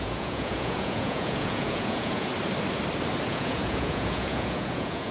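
Muddy floodwater rushing steadily past, a loud, even rushing noise with no breaks.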